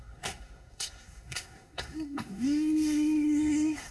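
A run of jumps on a brick path: about five sharp smacks roughly half a second apart, the first the loudest. Then a child's voice holds one steady 'aaah' for over a second near the end.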